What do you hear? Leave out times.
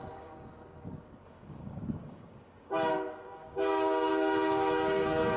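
A Canadian National freight locomotive's air horn blowing for a grade crossing.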